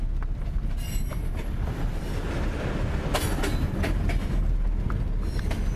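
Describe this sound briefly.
Road rumble and wind noise from inside a car driving alongside a freight train.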